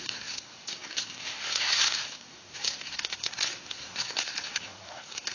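Aluminium foil crinkling and rustling in irregular bursts as a charred, campfire-baked foil packet is pulled open by hand and with a fork, loudest about one and a half seconds in.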